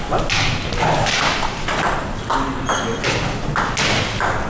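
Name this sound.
table tennis ball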